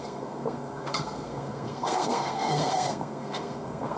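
Slurping nameko miso soup from a bowl: one noisy slurp about two seconds in, followed by a softer one, with a light click about a second in.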